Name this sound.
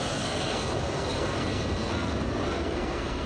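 jet engine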